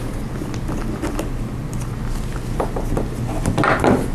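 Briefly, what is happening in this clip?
Screwdriver working a small steel screw out of the calculator's metal frame: faint metallic scrapes and ticks.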